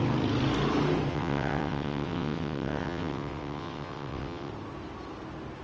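A low, steady engine drone, loudest at first and fading away over the next few seconds, like a vehicle or aircraft passing by.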